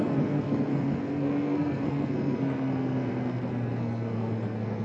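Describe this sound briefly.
Motorcycle engine heard on board while riding. The revs climb and fall several times as the bike accelerates and eases off, over steady wind and road rush.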